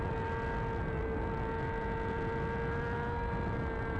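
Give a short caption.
Yamaha YZF-R6's inline-four engine running steadily at high revs, a sustained high-pitched whine.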